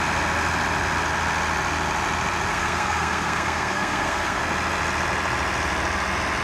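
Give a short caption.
International Harvester Turbo tractor's turbocharged diesel engine running steadily at low speed while towing a track-leveling drag, with no revving.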